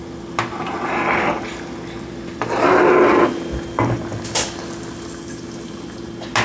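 Butter sauce simmering in a nonstick skillet while a spoon stirs the scallops through it, with a few light clicks of the spoon against the pan over a faint steady hum.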